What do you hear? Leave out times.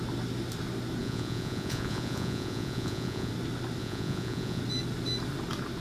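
A metal ladle stirring simmering soup in a metal pot, giving a few light clicks against the pot, over a steady low hum.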